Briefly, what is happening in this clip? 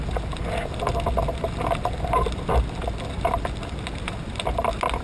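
Muffled underwater ambience heard through a camera's waterproof housing during a freedive over a reef: scattered sharp clicks and crackles.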